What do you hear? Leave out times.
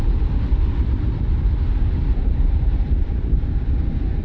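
A car driving along at a steady pace: a continuous low rumble of road and tyre noise mixed with the engine, with a faint steady hum above it.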